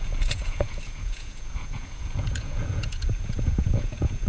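Footsteps on rocky limestone ground, irregular knocks and scuffs, over low rumbling handling noise from a body-worn action camera.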